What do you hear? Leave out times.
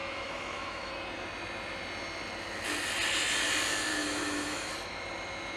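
Wood lathe running steadily with a maple blank spinning.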